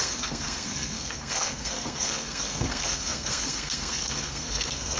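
Hands lathering shampoo into a soaked cat's fur: wet squishing and rubbing with a few sharp clicks, loudest just before the 4-second mark, over a steady high hiss.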